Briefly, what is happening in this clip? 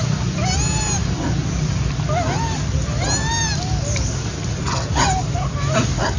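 Baby long-tailed macaque calling.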